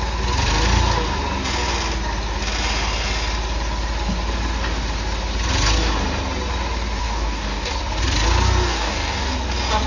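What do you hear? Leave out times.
Daewoo G20SC LPG forklift engine running steadily, revving up and falling back several times as the truck manoeuvres.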